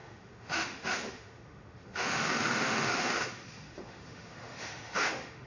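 Air impact wrench rattling in short bursts, with one longer run of more than a second in the middle.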